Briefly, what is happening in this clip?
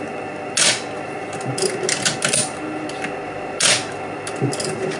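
Canon New F-1 film SLR being fired and wound over and over.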